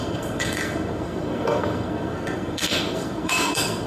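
Eggs being cracked against the rim of a glass blender jar: a series of sharp taps and clinks, the loudest about three and a half seconds in.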